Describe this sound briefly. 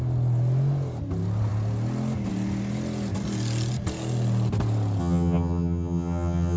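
Dodge Durango's V8 engine revving hard, its pitch rising and falling in waves while the truck spins donuts with its tyres spinning on loose dirt.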